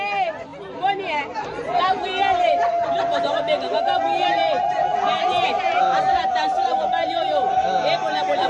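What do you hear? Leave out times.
Lively chatter of several people talking and calling out over one another.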